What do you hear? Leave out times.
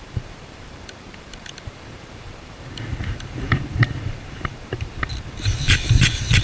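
Fabric rustling and knocking against the microphone as a jacket sleeve brushes over a body-worn camera.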